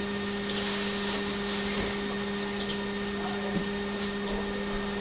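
A steady hum made of a low tone with a fainter tone above it, with a few faint ticks.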